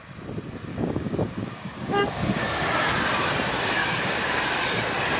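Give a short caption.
Electric locomotive hauling passenger coaches approaches and passes at speed.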